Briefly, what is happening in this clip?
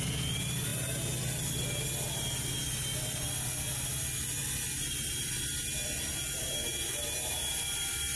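Nine Eagles Bravo SX small electric RC helicopter spooling up.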